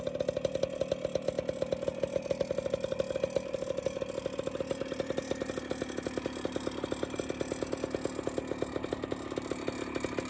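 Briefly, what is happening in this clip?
1998 Yamaha RT100's small single-cylinder two-stroke engine idling steadily on its stand, with a fast, even exhaust beat.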